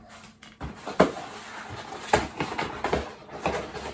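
A parcel being unpacked by hand: irregular rustling and handling of the packaging, broken by short knocks and clicks, the sharpest a little over a second in.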